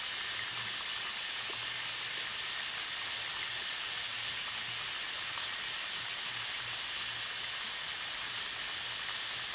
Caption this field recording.
Cicadas sound, Insects sound, No water waterfall, Broken water pipes, Zoom H2n MS+XY